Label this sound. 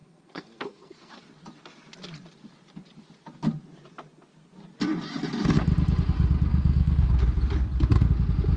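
ATV engine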